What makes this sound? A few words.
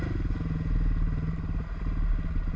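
dirt bike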